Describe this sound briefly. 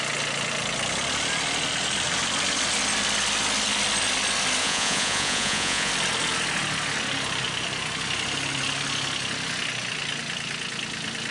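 Kubota B8200 compact tractor's three-cylinder diesel engine running while the tractor is driven, its note rising and falling with the throttle in the first part.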